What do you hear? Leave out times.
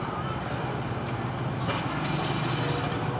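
Steady rumble of road traffic.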